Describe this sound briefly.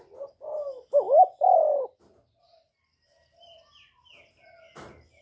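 Spotted dove cooing: several loud multi-note coo phrases, with softer short coos in between. Two brief clicks sound in the gaps.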